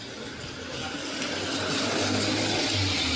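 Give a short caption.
A car driving past close by on a wet road.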